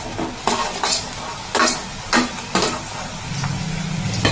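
Metal spatula clinking and scraping against a steel bowl and a steel kadai as pre-fried cauliflower and flat beans are tipped into the pan: about seven sharp clinks, spaced irregularly.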